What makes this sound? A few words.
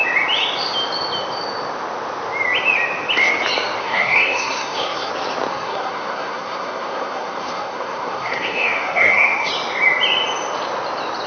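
bird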